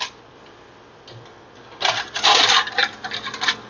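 Electric stove coil burner being fitted onto its foil-lined drip pan: a single click, a pause of about two seconds, then a quick clatter of metal clicks and rattles as the coil is worked into its socket.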